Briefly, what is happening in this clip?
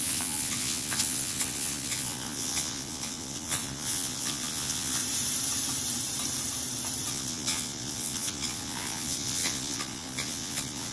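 Fried rice sizzling steadily in fat on a flat-top griddle, with frequent sharp clicks and scrapes of metal spatulas pressing and turning it against the hot plate.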